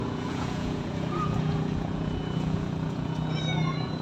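A steady low hum, with a short high-pitched animal call near the end.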